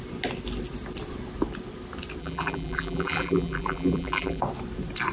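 A person chewing a mouthful of rice with aubergine and dried fish, close to the microphone: faint mouth sounds with scattered short clicks, the sharpest about three seconds in.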